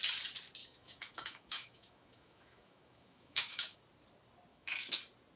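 Hands working open a small plastic surprise egg: rustling and light clicks of handled plastic at first, then two short, sharp crackles about three and a half and five seconds in.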